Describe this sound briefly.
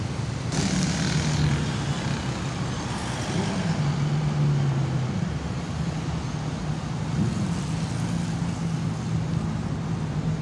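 Road traffic: cars and motorbikes passing.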